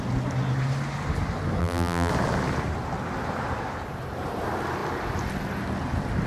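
Wind rumbling and buffeting on the microphone over the rush and splash of lake water, with the water noise swelling about two seconds in and again around five seconds.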